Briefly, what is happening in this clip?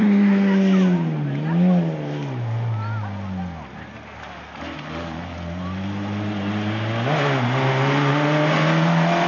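Two small hatchback rally cars driving hard, one after the other, each engine revving up through the gears with short pitch drops at every shift.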